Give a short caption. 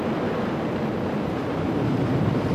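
Atlas V 531 rocket climbing after liftoff.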